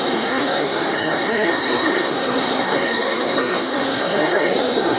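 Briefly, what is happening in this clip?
Steady, loud machinery noise of a railway wheel forging and rolling line working a red-hot steel wheel, an even roar with no rhythm.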